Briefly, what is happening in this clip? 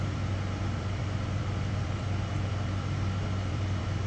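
A steady low mechanical hum, unchanging, with no other events: the room's background noise.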